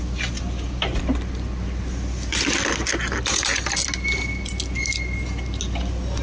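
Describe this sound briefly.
Handling noise: scattered clicks and knocks.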